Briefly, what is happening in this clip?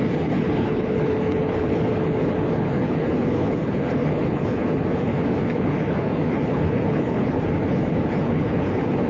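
Airbus A319 cabin noise on approach: a steady roar of jet engines and airflow heard from inside the cabin, with several humming engine tones.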